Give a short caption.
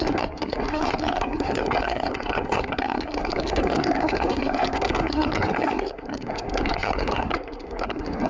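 Trek Roscoe 7 hardtail mountain bike with 2.8-inch tyres rolling over a dry, rough dirt trail: a steady crunch of tyres on dirt and grit with constant rattling and clatter from the bike over bumps.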